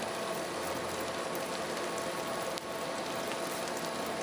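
Screw press running steadily, its drive humming under a dense crackling rattle as shredded, soaked pistachio press cake is forced out past the discharge cone and drops into a pail.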